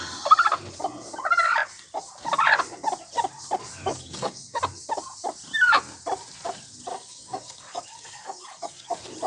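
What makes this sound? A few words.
chicken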